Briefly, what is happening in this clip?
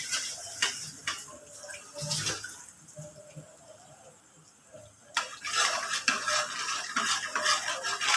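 Metal spatula scraping and clinking against an aluminium wok while stirring melting butter. Sharp taps come now and then.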